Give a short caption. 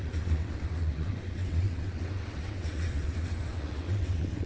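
Double-stack intermodal well cars loaded with shipping containers rolling past: a steady low rumble of steel wheels on rail, with faint clickety-clack from the wheels.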